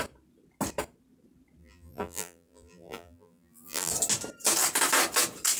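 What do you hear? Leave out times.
A cardboard carton of bottled drinking water being opened by hand.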